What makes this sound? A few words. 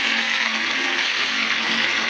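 power drill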